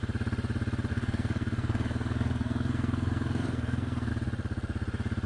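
Engine of a small off-road vehicle running steadily at low speed while being ridden, with a fast, even putter.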